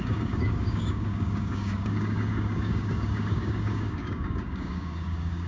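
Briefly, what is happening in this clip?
Heavy diesel engine of earthmoving machinery working under changing load.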